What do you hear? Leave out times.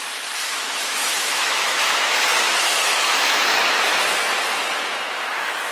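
Wind rushing past a motorcycle rider's helmet, deliberately distorted with effects into a hissing roar.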